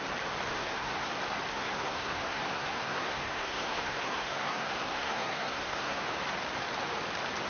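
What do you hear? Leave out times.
Steady rain falling, an even hiss with a few faint drop ticks scattered through it.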